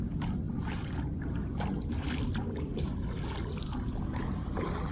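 Steady low rumble of water and air around a small fishing boat, with faint, irregular lapping of water against the hull.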